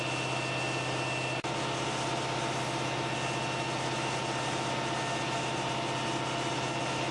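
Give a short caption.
A fire engine's motor running steadily, pumping water to the hoses: a continuous low drone with a faint steady whine above it.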